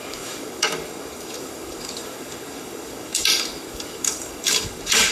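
Razor blade cutting the silicone seam of a glass aquarium: a few short, sharp clicks and scrapes of the blade on the glass at uneven intervals, the loudest near the end.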